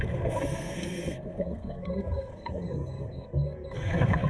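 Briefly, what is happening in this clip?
Scuba diver breathing through a regulator underwater.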